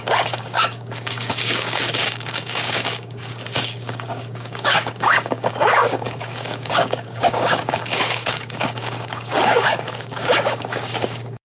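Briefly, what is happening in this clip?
Zippers on insulated fabric lunch bags being pulled shut in a series of zip strokes, with fabric rustling between them.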